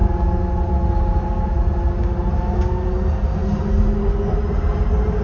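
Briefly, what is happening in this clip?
Docklands Light Railway train running along its track, heard from inside the car.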